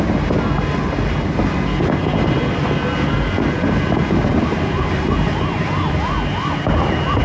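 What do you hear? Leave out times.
Fireworks going off.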